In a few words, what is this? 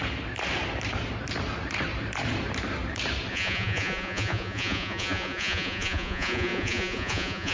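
jump rope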